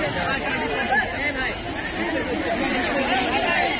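A crowd of schoolchildren chattering, many voices talking at once with no single voice standing out.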